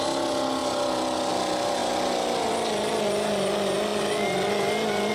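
Chevrolet Silverado pickup's diesel engine running at full throttle as it pulls a truck-pulling sled, a steady high-revving drone whose pitch sags a little about halfway through under the load. A faint high whistle joins near the end.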